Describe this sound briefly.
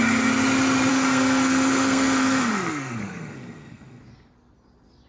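Countertop blender running steadily as it purées watermelon into a smooth liquid, its motor giving a steady whine.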